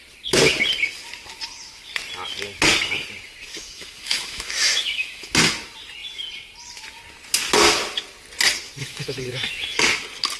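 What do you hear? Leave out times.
Axe blows striking a log, splitting it into long planks for firewood.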